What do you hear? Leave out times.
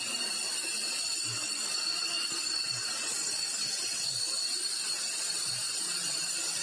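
F-16 fighter jet engines idling, giving a steady loud jet whine and hiss with several high, constant tones.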